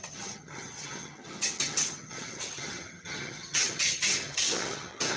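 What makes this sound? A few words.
knocking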